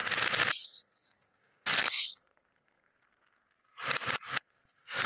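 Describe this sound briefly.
Small beads rattling and spilling against plastic stacking cups, played in reverse. About ten short bursts, each swelling up and cutting off abruptly, with silent gaps between them.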